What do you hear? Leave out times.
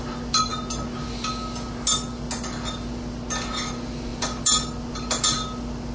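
A spoon stirring sugar into hot water, clinking irregularly against the sides of the container, a dozen or so clinks, some ringing briefly: the sugar being dissolved into a syrup.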